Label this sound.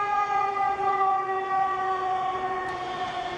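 siren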